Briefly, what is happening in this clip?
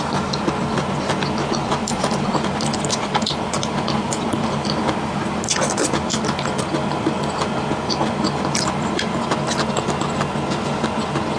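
Close-up mouth sounds of chewing cooked long beans.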